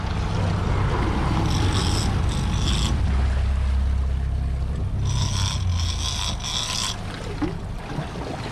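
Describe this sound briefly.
A big-game conventional fishing reel whirring in five short bursts as line is worked back against a heavy fish on the line. Under it runs the steady low rumble of the boat's outboard motors.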